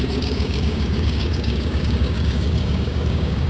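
Pratt & Whitney R-2800 radial engine of an FG-1D Corsair running steadily, a deep drone with a rapid fine flutter on top that fades a little through the second half.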